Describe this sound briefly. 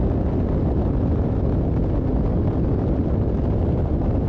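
Motorcycle riding at speed: heavy wind rushing over the bike-mounted camera's microphone, with the engine's steady tone beneath it.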